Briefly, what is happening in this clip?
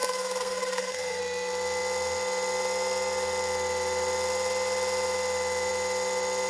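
RC helicopter's motor and rotor heard from its onboard camera.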